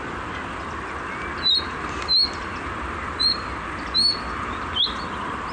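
A small songbird singing a run of short, high single chirps, about six, each less than a second apart; the later notes sweep upward in pitch.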